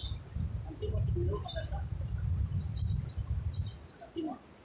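Wind buffeting the microphone in uneven gusts, dying down about four seconds in, with short bird chirps heard over it several times.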